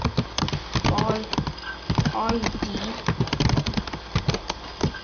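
Computer keyboard typing: rapid, irregular key clacks as a line of code is entered.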